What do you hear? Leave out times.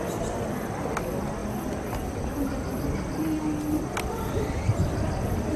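Crickets chirping: a steady high-pitched trill with an even pulsing above it, over faint background voices.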